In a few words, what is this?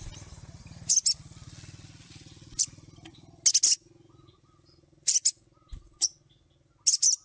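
sunbird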